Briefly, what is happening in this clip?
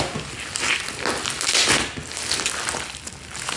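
Hands squeezing, folding and stretching glossy slime packed with beads and clay, making a steady run of irregular sticky crackles, pops and squelches.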